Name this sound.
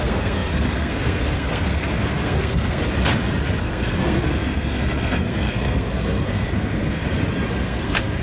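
freight train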